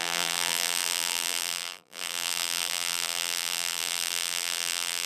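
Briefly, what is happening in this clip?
A power drill spins an ATCO Balmoral cylinder mower's reel backwards, so the reel blades grind against the bottom blade through 120-grit lapping paste. This is backlapping to resharpen the cutting edges.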